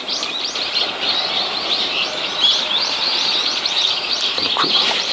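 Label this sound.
birds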